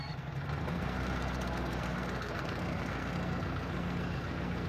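Vehicle engine idling steadily, heard from inside the cab. A last reversing beep ends about half a second in as the automatic transmission's selector leaves reverse for neutral, and the engine note settles about a second in.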